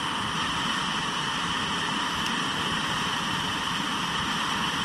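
Steady roar of a large waterfall and rushing white-water river, heard muffled through a camera's waterproof case.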